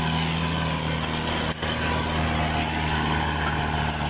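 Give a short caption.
Kubota M108S tractor's four-cylinder diesel engine running hard at high revs while pulling a loaded trailer through soft, rain-soaked mud.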